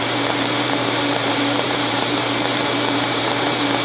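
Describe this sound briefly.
HTP Invertig TIG welder's pulsed arc fusing a 16-gauge steel outside corner without filler rod.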